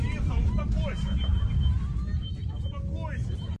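Loud low rumble inside the cabin of a burning Sukhoi Superjet 100 airliner, with passengers' voices crying out over it and a thin high tone sounding on and off. The rumble cuts off abruptly near the end.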